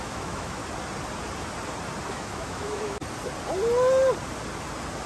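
A steady rushing noise, with a short hooting call about four seconds in that rises and then holds for about half a second.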